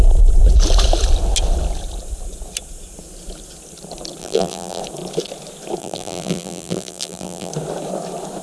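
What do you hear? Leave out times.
Water splashing and dripping beside a kayak as a hooked smallmouth bass is netted, with a few light knocks of gear against the hull.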